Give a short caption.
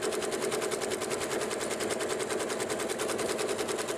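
Electric sewing machine stitching through fabric and foundation paper at a fast, even pace, set to a short stitch length.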